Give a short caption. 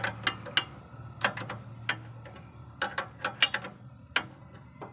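Hand tools working on metal under a car: quick, irregular clicks and clinks in short runs, over a faint low steady hum.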